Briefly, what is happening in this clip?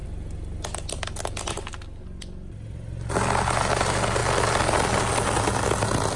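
Car tyre rolling slowly over concrete and crushing things beneath it, with dense gritty crackling and crunching in two long stretches, over the low steady running of the car's engine.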